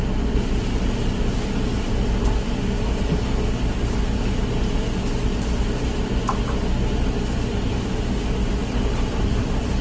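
Steady low hum with a light hiss, as from a running machine or appliance, and one short faint click about six seconds in.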